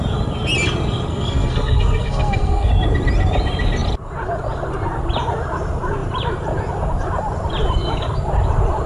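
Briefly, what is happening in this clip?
Many birds chirping and calling in short repeated notes over a steady low rumble.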